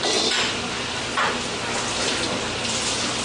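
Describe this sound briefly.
Metal chopsticks clinking against a stainless steel bowl.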